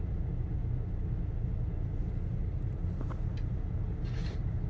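Steady low rumble of a semi truck's idling engine heard inside the cab, with a few faint clicks and a short faint hiss near the end.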